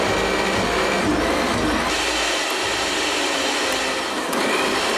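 Kitchen blender running steadily, churning shredded paper, glue and water into pulp. The sound thins and drops slightly about two seconds in.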